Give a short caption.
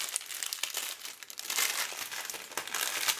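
Clear plastic packets of diamond-painting drills crinkling as they are handled.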